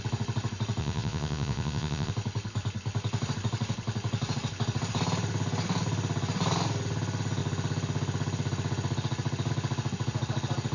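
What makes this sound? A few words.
ATV engine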